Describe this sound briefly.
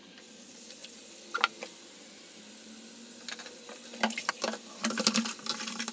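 A bathroom washbasin being scrubbed and rinsed by hand: a cloth rubbing on the ceramic, water splashing and plastic parts knocking, with many quick clicks and rustles over a steady low hum.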